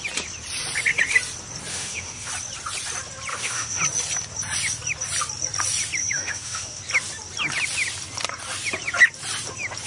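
Young chickens clucking and peeping with many short, high, falling calls scattered throughout while they peck at feed, over a steady high-pitched tone in the background.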